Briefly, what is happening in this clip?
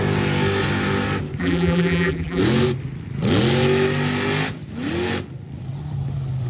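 A mega truck's engine revving hard in repeated bursts, its pitch climbing and dropping again and again, as it powers through a mud pit.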